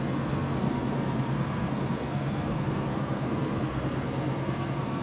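A steady low mechanical drone with a faint constant tone above it, unchanging throughout.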